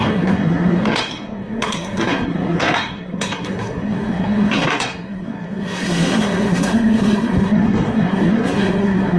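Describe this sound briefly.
Cast-iron lids of a wood cook stove being pried up with a lid lifter and set down on the stovetop: repeated metal clanks and scrapes over a steady low hum.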